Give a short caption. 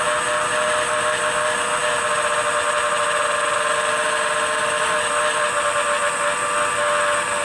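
FPV quadcopter's brushless motors and propellers running in flight: a steady whine whose pitch drifts slightly up and down with the throttle.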